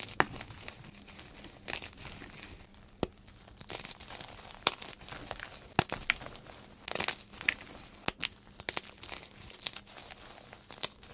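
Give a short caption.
Blocks of gym chalk, plain and dyed, broken and crumbled between fingers into powder.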